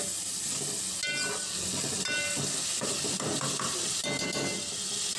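Tomato-onion masala sizzling in a metal pot while a metal spoon stirs it. The spoon knocks and scrapes against the pot several times, each knock ringing briefly.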